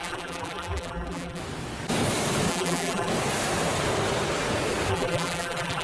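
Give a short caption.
Heavy surf: large waves crashing against a seawall and seawater rushing and pouring over it, a loud continuous roar of breaking water. The sound changes abruptly several times as it moves between different stretches of crashing and pouring water.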